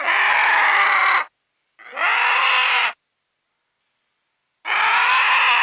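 Vulture calling: three drawn-out calls of about a second each, with silent gaps between them.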